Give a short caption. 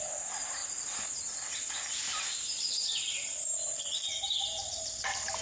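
Birds chirping and calling over a steady high-pitched insect drone, with lower whistled calls repeating through the first part.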